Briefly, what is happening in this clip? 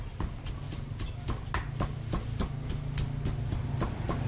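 Stone pestle pounding chilies and garlic in a granite mortar.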